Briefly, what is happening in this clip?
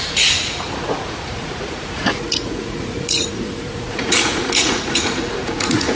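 Light metallic clicks and taps from a steel brake linkage rod and clevis being handled and fitted on a Kubota B5100 tractor's rear axle.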